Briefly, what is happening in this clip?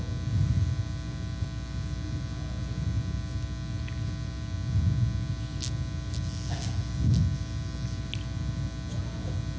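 Steady electrical buzz and hum from a live microphone and sound system, with a few faint clicks and knocks.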